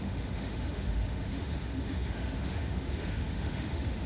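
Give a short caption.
Freight train of hopper wagons rolling past at close range: a steady rumble of wheels on rail, with scattered clicks and clatter as the wheels pass over the rail joints.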